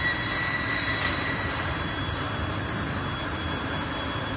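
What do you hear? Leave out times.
Magnesium oxide board making machine running.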